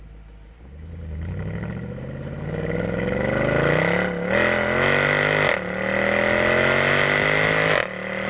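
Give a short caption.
Mercedes C63 AMG's V8 heard at its exhaust tips.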